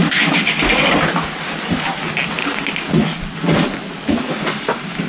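Reflex-camera shutter clicks, a few short sharp clicks about half a second and five seconds in, with a brief high beep about three and a half seconds in, over faint rustling in a small room.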